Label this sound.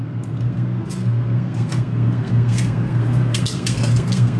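gunshot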